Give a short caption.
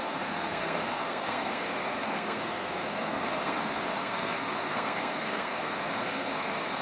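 Butane torch fed with compressed air, its flame blowing with a steady hiss as it heats a carbide insert and steel bar for brazing with bronze rod.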